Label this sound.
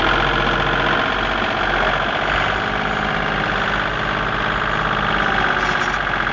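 tractor engine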